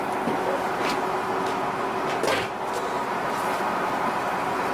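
Japanese diesel railcar's engine idling steadily at the platform, with a single sharp clunk about halfway through.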